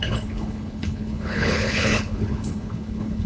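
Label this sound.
eating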